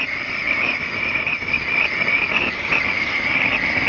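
Two antique pressurised blowlamps burning with a steady hiss, one burning strongly while the other is floundering. A light knock near the end as the lamps are handled.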